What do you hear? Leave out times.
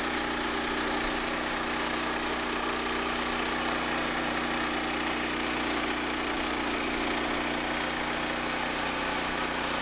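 Woodland Mills HM122 portable bandsaw mill cutting a cedar log.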